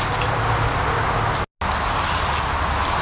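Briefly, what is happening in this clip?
Hose-fed lawn sprinkler spraying, a steady hiss of water jets with drops pattering onto wet ground.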